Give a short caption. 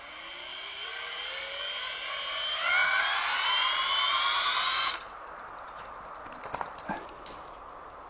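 A cordless drill spins up a bicycle wheel by its axle.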